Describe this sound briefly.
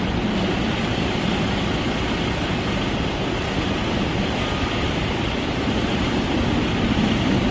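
Twin-engine widebody jet airliner on final approach with its landing gear down.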